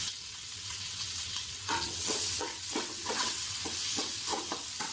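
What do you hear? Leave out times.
Sliced onions sizzling in hot oil in a metal pot.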